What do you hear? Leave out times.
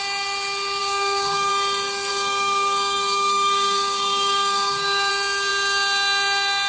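CNC router spindle running at a steady high-pitched whine as it cuts cabinet door panels.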